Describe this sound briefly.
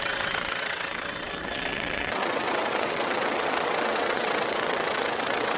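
Helicopter heard from inside the cabin in flight: a loud, steady rush of turbine and rotor noise.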